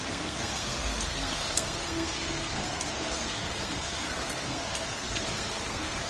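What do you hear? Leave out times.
Steady hiss of heavy rain falling.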